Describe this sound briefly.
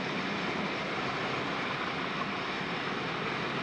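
Diesel-hauled passenger train pulling out of the station, its locomotive engine working with a steady drone and the coaches running past.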